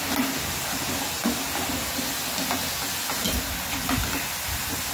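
Urad dal vadas deep-frying in hot oil, with a steady sizzle. Several sharp metal clicks come from a slotted spoon knocking against the frying pan, the loudest about half a second in.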